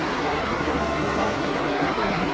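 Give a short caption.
Airbus A380-841's four Rolls-Royce Trent 970 jet engines heard from a distance as the airliner rolls out along the runway just after touchdown.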